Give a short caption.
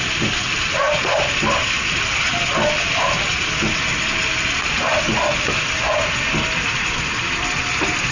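Chicken wings sizzling in hot oil in a wok, a steady hiss.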